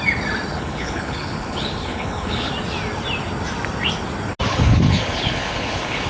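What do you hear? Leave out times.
Wild birds chirping and calling: many short, varied calls from several birds over a faint steady background, in three recordings joined by abrupt cuts.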